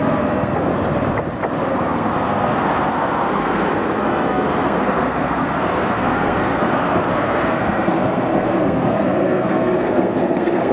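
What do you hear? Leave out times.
A tram running on street track.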